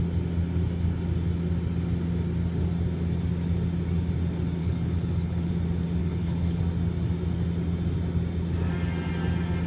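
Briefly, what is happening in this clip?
Steady, unchanging drone of an airliner cabin in flight: engine and airflow noise heard from inside, strongest in a deep hum.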